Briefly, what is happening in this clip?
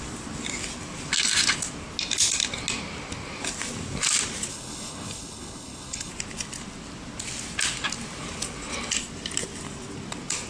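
Sembo plastic mini building bricks (LEGO-compatible) clicking as they are snapped together and handled: scattered sharp clicks and short clicking clusters, irregularly spaced, over a quiet background.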